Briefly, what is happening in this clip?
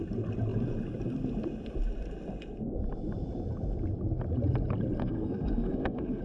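Scuba regulator breathing underwater.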